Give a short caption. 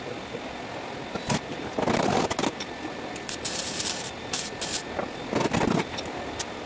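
Welder laying short spot and tack welds on car body sheet metal.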